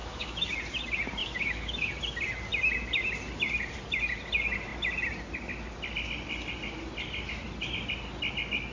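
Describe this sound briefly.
Birds chirping, many at once: a dense, unbroken run of short, high notes, over a low steady rumble.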